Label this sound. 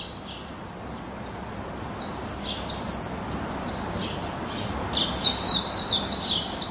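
bird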